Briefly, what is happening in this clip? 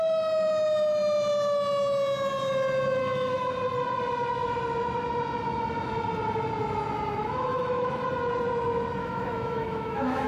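Fire engine siren wailing in a long, slowly falling glide that is pushed back up in pitch several times.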